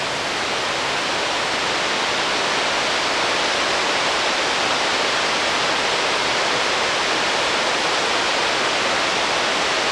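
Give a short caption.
Steady rushing of Taughannock Falls, a tall waterfall pouring into its gorge.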